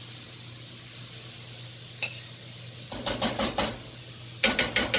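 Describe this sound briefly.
Chopped vegetables sizzling in a hot pan while a spoon stirs them, scraping and knocking against the bottom.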